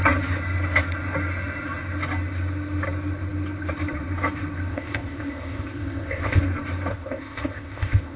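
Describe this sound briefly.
Steady low drone of a fishing vessel's engine.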